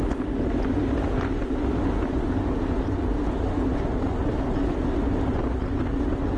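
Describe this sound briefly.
Steady rush of wind and tyre and drivetrain noise from a road bike racing at speed, a dense, unbroken hum with no clear events.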